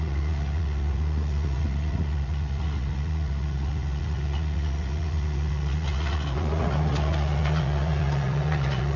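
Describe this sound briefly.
Bobcat S175 skid-steer loader's diesel engine running steadily at working speed while it carries and stacks round straw bales.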